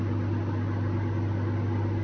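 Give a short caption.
Microwave oven running with a steady, even hum.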